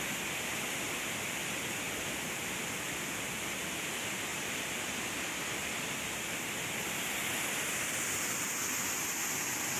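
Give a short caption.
Waterfall pouring into a plunge pool.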